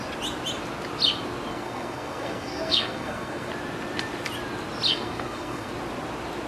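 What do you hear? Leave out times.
Small songbirds chirping.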